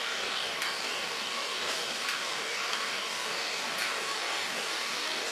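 Steady hiss of a deep fryer with oil sizzling, and a metal scoop clicking and scraping against a steel tray of fried sweet potato balls five or six times.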